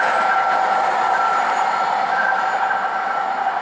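Freightliner Class 70 diesel locomotive running away down the line, its engine noise with a steady high whine over it, fading gradually as it recedes.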